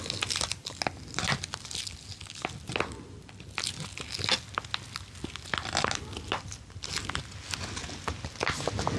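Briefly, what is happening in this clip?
Card-and-plastic retail blister pack crinkled and flexed between the fingers close to the microphone: dense, irregular sharp crackles in clusters with short lulls.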